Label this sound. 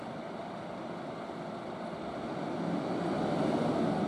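fire engine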